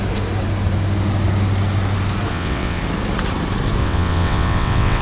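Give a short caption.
Street traffic.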